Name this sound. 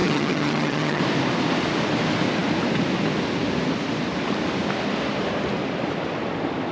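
ocean surf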